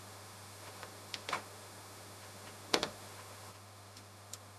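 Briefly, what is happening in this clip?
Pen-style mini electric screwdriver running in many short, quick bursts as it drives small screws into a metal model-engine plate.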